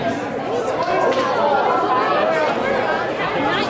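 Loud, overlapping chatter of many people talking at once, with no single voice standing out.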